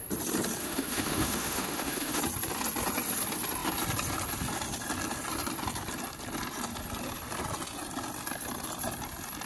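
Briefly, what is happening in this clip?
Plastic laundry basket loaded with garbage bags dragged over concrete by a dog pulling it in harness.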